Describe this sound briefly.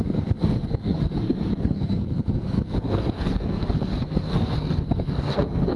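Motorcycle running at highway speed, its engine a steady drone under heavy wind noise on the camera microphone.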